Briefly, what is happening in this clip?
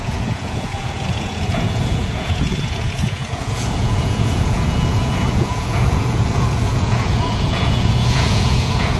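Train running across a steel truss bridge, a steady low rumble.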